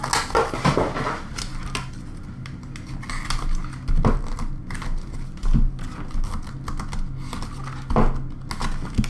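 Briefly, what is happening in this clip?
Hands unboxing a sealed hockey card box: plastic wrap tearing and crinkling and cardboard being handled, with scattered sharp clicks and taps.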